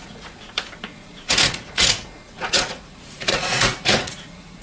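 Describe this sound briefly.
Manual portable typewriter being typed on: quick runs of keystrokes, the typebars clacking against the platen, broken by short pauses between bursts.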